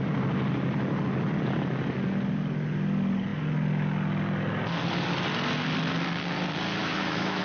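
Scottish Aviation Twin Pioneer's two Alvis Leonides radial piston engines running at take-off power, a steady propeller drone as the aircraft makes its short take-off run. The tone changes abruptly about four and a half seconds in.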